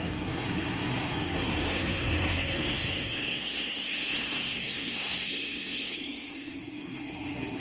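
A 1500 W handheld fiber laser welder firing on a metal joint: a loud, steady, high hiss with spatter begins about one and a half seconds in, holds for about four and a half seconds, and cuts off suddenly. A quieter steady machine hum runs under it.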